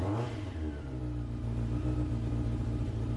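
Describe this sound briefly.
Honda CBR four-cylinder sport-touring motorcycle engine running at a steady idle, blipped on the throttle several times so the revs rise and fall back. The engine runs cleanly after its flat battery was recharged.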